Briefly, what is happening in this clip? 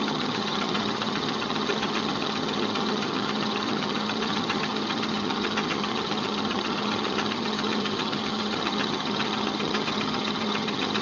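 8mm film projector running: a steady mechanical whir with a fast, even clatter of the film being pulled through the gate.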